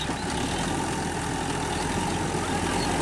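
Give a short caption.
TAFE 5900 DI tractor engine running steadily under load while pulling a rotary tiller through flooded paddy mud.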